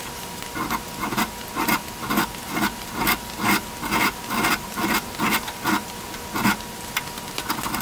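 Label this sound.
clamp screw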